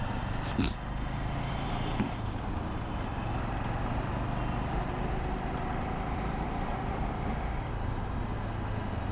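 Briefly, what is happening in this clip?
Bajaj Avenger 220's single-cylinder engine running steadily while riding in traffic, mixed with the rush of road noise and passing vehicles.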